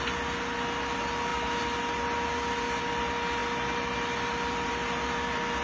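Mobile crane's engine running steadily under load during a lift: a constant drone with a steady whine over it.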